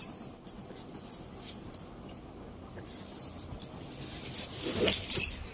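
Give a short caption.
Light metallic clinks and jingles from a small object a toddler is handling.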